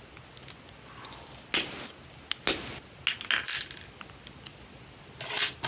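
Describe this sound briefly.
Sharp plastic clicks and taps as lipstick tubes and their caps are handled and opened, with snips of plastic-handled scissors.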